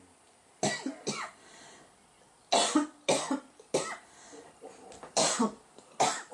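A series of short, sharp vocal bursts, about seven of them, spread over the last six seconds.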